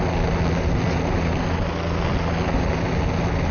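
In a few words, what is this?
helicopter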